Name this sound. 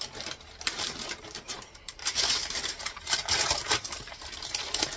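parchment paper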